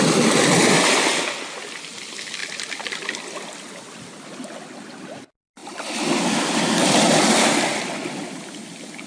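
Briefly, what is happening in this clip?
Ocean waves breaking and washing up a beach.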